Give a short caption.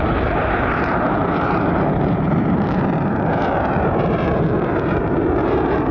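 F-15 Eagle fighter jet's twin turbofan engines in a flyby.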